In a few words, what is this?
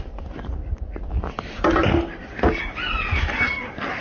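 duck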